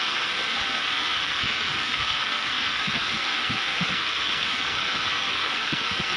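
Steady rush of a small mountain waterfall splashing onto rocks and the shallow stream below it, with two light knocks in quick succession near the end.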